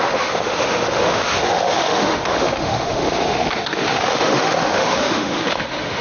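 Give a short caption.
Skateboard wheels rolling on rough pavement.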